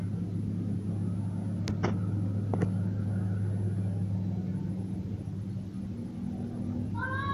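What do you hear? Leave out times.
A steady low mechanical hum, like an engine running.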